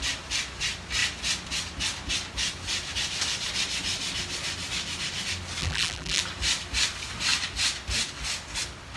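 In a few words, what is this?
fabric rubbing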